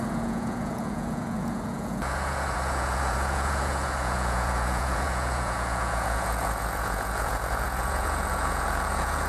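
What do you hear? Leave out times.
Case IH Magnum tractor's diesel engine pulling a mounted reversible plough through the soil.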